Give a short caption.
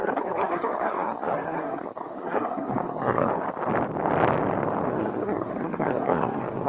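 Wind buffeting the camera microphone: a loud rushing noise that swells and eases in gusts.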